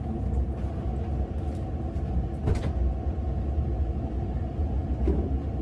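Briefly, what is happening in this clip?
Pots and dishes being washed by hand in a kitchen sink.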